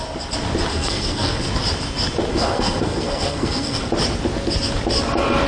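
Marker pen writing on a whiteboard: faint scratching strokes and light taps of the tip on the board.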